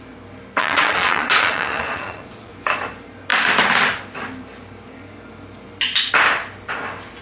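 A small hard object clattering and scraping on a tile floor as a puppy mouths, drops and pushes it, in three bursts: about a second in, around four seconds in, and about six seconds in.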